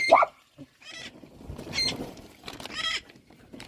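Short, high-pitched animal cries, about five of them, roughly a second apart, the first one rising in pitch.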